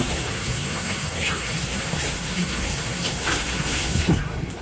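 Kitchen faucet running into the sink as hands are washed under it, an even hiss of water with a few small clicks. It is turned off with a knock a little over four seconds in.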